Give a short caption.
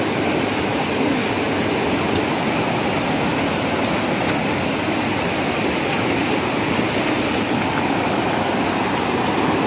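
Shallow, rocky river rushing over stones and through rapids: a steady wash of running water.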